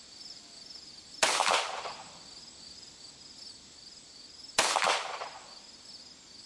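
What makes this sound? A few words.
pistol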